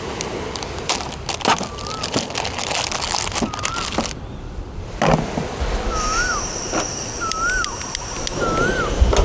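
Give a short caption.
Plastic bag crinkling and rustling as food is handled.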